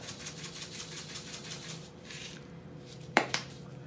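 Salt shaken from a shaker onto shredded cabbage and carrots: a quick run of fine, faint ticks. A single sharp knock follows near the end.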